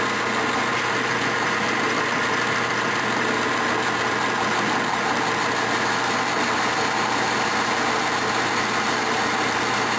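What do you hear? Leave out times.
Clausing 12-inch metal lathe running steadily with its motor and gear hum.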